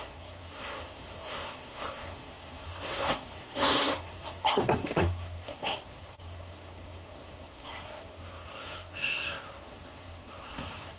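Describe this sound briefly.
Food sizzling in a pan on a portable gas stove, with chopsticks clicking against a bowl and several loud noodle slurps.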